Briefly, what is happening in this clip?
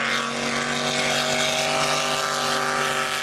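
Supercharged drag boat engine running hard on a pass.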